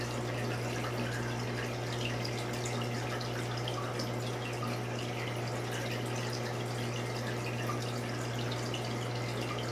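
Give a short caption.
Saltwater reef aquarium running: water trickling and bubbling in continuous small irregular drips, over a steady low hum from its pumps.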